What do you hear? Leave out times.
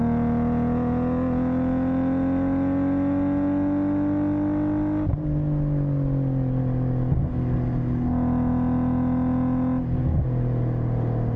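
BMW E36 328i's 2.8-litre straight-six engine heard from inside the cabin, running hard under load with its pitch climbing slowly.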